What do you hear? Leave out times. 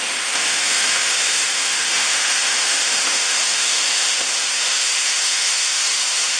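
Robot-guided cutting torch bevelling a 50 mm steel plate: a loud, steady hiss of the cutting jet, with a faint steady high tone under it.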